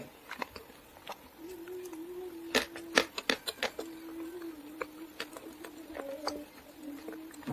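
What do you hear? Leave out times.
Chalk being bitten and chewed.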